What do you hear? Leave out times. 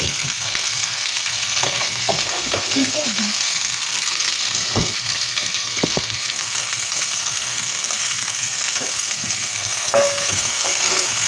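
Chopped onion, garlic, ginger and chili sizzling steadily in a hot frying pan, stirred with a wooden spatula that knocks and scrapes against the pan in frequent short clicks.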